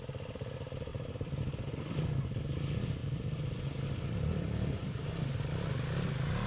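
Dirt bike engine revving as the bike rides through a shallow water crossing, with the hiss of splashing water. The engine grows steadily louder as the bike approaches.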